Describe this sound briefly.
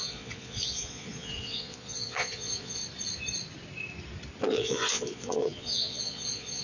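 Small birds chirping on and off in the background, with a few short knocks and pats.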